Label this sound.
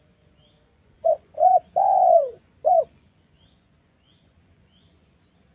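spotted dove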